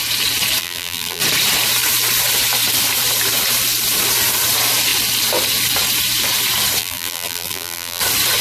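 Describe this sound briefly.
Lamb pieces and whole garlic cloves sizzling in hot oil in a non-stick pot, stirred with a slotted spatula that scrapes and taps against the pot now and then.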